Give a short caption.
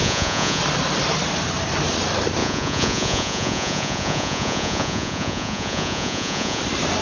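Wind buffeting the microphone, a loud steady rush, with a low steady hum underneath.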